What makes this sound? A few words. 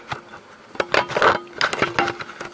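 saucepan of soup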